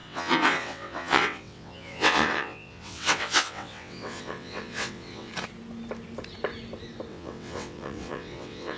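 Raw chicken pieces being sloshed and handled in a large pan of washing water, with several sharp wet strokes. Then come quicker, regular scraping strokes, a few a second, as a mrigal carp is scaled against an upright bonti blade.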